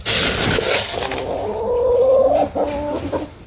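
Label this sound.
chicken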